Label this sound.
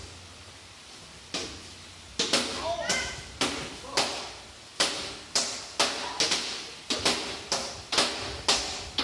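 mat impacts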